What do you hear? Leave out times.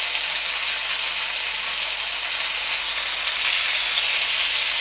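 Masala-marinated chicken pieces frying in hot oil on a pan, a steady sizzle throughout.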